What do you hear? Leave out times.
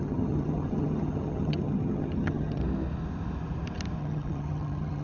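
Airliner cabin noise during the landing rollout.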